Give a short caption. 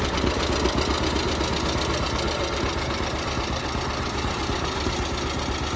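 1953 John Deere AR's two-cylinder engine running steadily as the tractor is driven, its exhaust beat keeping an even rhythm.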